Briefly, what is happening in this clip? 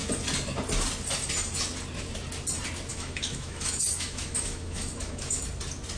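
Close-up eating and drinking sounds: chewing, mouth clicks and sipping through a plastic cup's straw.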